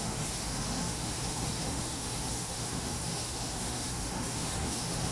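Air spray gun hissing steadily as it sprays paint onto a car body panel, over a steady low rumble.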